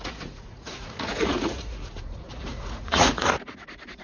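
Old felt and cloth covering being peeled and torn off a convertible hood frame rail: rustling and tearing, with a louder rip about three seconds in. Near the end come quick, even scraping strokes on the old glued wood.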